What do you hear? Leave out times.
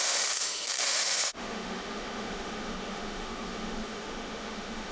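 Heavy steel-tube frame clanking and knocking several times against a steel welding table.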